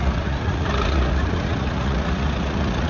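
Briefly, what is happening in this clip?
Allis-Chalmers WD tractor's four-cylinder engine running steadily at low speed.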